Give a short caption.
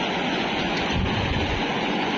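Fast-flowing, shallow river rushing over a stony bed in a steady rush of water; the current is strong enough to push a person over.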